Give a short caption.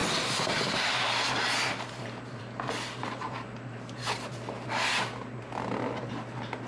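Corrugated cardboard mailer box being opened and handled: the lid and sides scraping and rubbing in irregular stretches, with scattered sharp clicks and knocks.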